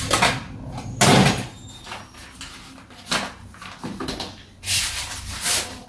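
Household objects being handled and sorted: a few sharp knocks and clatters, the loudest about a second in, then a stretch of rustling near the end.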